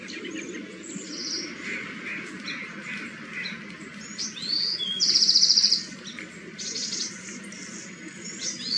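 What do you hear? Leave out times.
Small songbirds chirping and calling.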